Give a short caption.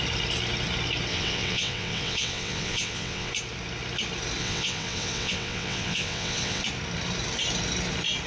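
Heavy construction machinery's diesel engine running steadily.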